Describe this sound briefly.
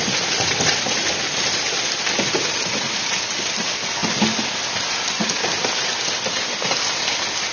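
Steady rain falling through a leafy forest canopy: an even hiss with many scattered drops ticking and tapping close by.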